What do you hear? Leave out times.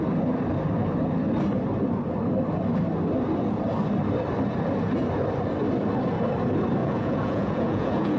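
Engelberg–Gerschni funicular car running uphill on its track: a steady rumble with a few faint clicks now and then.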